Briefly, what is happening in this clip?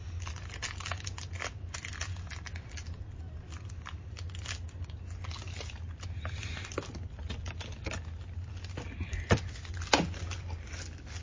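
Plastic packaging crinkling and small plastic toy parts clicking and tapping as they are handled, with a few louder sharp clicks and a steady low hum underneath.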